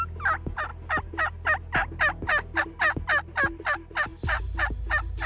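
Turkey mouth call worked as a hen yelping: a long, evenly paced series of about twenty yelps, about four a second, to draw in a gobbler.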